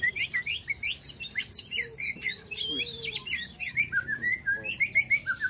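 Caged songbirds singing, a dense stream of short, quick chirps and whistled notes overlapping one another, over a low background rumble.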